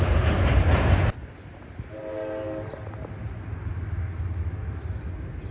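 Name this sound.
freight train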